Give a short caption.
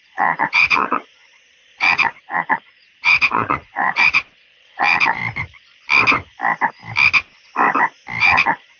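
Frogs croaking in a pond.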